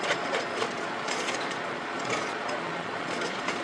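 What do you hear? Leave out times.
Metal spatula clicking and scraping inside a jar of PPC beads, prying apart beads that have stuck together, with a steady hiss underneath.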